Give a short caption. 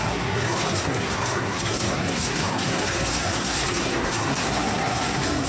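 Steady hum of a vehicle running.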